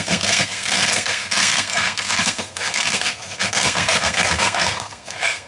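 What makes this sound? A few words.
bread knife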